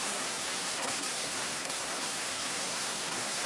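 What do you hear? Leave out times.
Steady rushing of a swollen river pouring over a low stepped weir.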